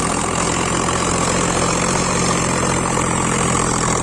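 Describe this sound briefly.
Sonalika 50 RX tractor's three-cylinder diesel engine running steadily as the tractor works through deep mud.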